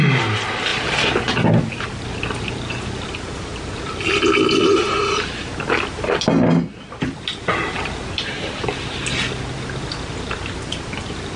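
Close-up eating and drinking sounds: wet chewing, slurping and swallowing of spoonfuls of chili and sips from a cup, with scattered small clicks and one sharp knock about six and a half seconds in.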